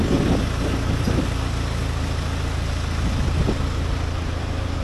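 A motor vehicle's engine idling close by, a steady low hum.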